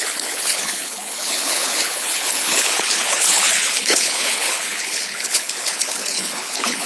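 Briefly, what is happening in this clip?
Small waves of clear sea water lapping and trickling among rocks and pebbles at the shoreline: a steady wash with a few light clicks.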